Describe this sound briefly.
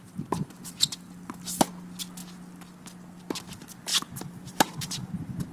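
Tennis rally on a hard court: sharp racket-on-ball hits and ball bounces at irregular intervals, with shoe scuffs and footsteps between them.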